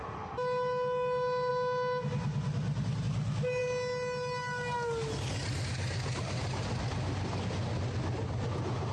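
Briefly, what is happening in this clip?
Passenger train coaches rushing past at speed, the wheels clattering steadily over the rail joints.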